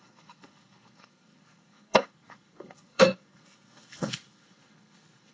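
Paintbrush strokes on a canvas, faint and scratchy. Three short, sharp knocks about a second apart stand out above them.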